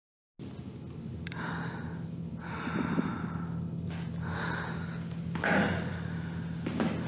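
A second of silence, then a low steady hum with a few soft, breathy swells, and a sharp knock about five and a half seconds in followed by a lighter one about a second later.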